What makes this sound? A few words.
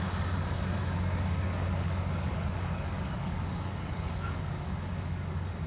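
passenger train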